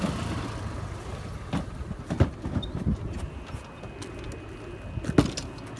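A steady low rumble with a few sharp knocks, the loudest about five seconds in, as a golf cart stuck in mud is handled.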